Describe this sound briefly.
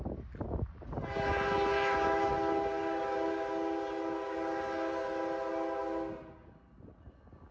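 Diesel freight locomotive's multi-chime air horn.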